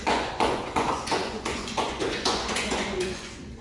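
A few people clapping briefly, irregular sharp claps about three a second, loudest just after the start and tapering off near the end.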